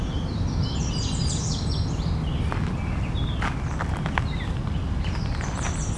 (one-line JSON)
{"title": "Washington Park, South Doctor Martin Luther King Junior Drive, Chicago, IL, USA - Summer Walk 5", "date": "2011-06-18 15:15:00", "description": "Recorded with Zoom H2. An Interactive walk through Washington Pk.", "latitude": "41.79", "longitude": "-87.61", "altitude": "178", "timezone": "America/Chicago"}